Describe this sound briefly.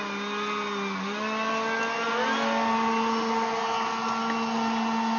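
A motor whining.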